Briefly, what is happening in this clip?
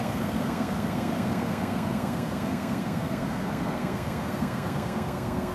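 Vögele SprayJet tracked asphalt paver's diesel engine running steadily as the machine drives along on its tracks.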